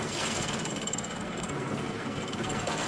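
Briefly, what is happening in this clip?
Fishing boat's engine and deck machinery running steadily, with a faint high-pitched whine and scattered knocks and clatters.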